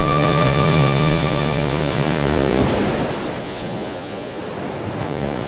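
The last chord of a classical guitar rings out and fades, its low note dying away about two seconds in. A soft hiss is left that keeps fading.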